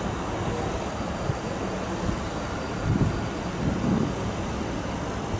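Stadler FLIRT electric multiple unit approaching slowly, a steady rolling rumble with a few low thumps about three to four seconds in and again near the end.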